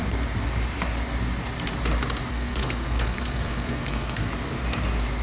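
Scattered light clicks and taps of small plastic parts as a toddler handles a plastic shape-sorter toy with telephone-style buttons, over a low rumble of handling noise.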